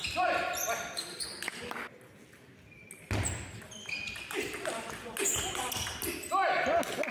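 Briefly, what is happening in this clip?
Table tennis play in a large sports hall: the ball clicks off rackets and table in several rallies separated by short pauses, with voices of players and spectators.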